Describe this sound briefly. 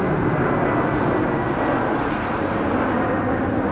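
A large airplane's engines running loud.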